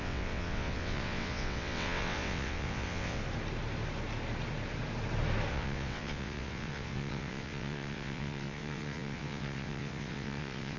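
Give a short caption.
Truck engine running under load.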